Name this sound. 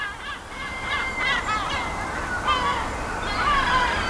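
birds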